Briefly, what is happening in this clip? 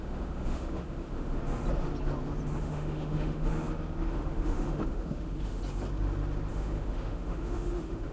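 Car engine hum and tyre noise heard from inside the cabin as the car speeds up gently from about 20 to nearly 40 km/h.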